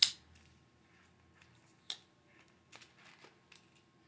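Sharp clicks from handling a folding knife and its cardboard box: one loud click about a quarter second in, another about two seconds in, then a few faint taps.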